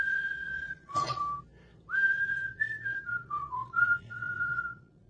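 Clear whistled notes in a short tune: long held tones, one phrase sliding down in steps, broken by a brief sharp chirp about a second in.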